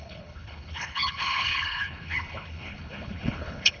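A rooster crows once, a single cock-a-doodle-doo lasting about a second and a half, over a steady low hum. Near the end comes one sharp click from the spinning reel being handled.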